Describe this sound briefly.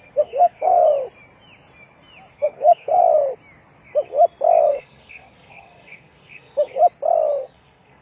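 Spotted dove cooing: phrases of low, hollow notes repeated over and over in a long bout.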